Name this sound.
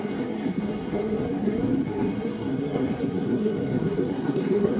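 freight train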